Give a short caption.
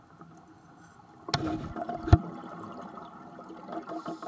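Scuba diver breathing through a regulator underwater.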